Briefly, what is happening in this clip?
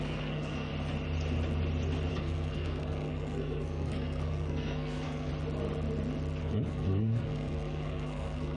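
Steady electrical hum and low rumble from the hall's sound system.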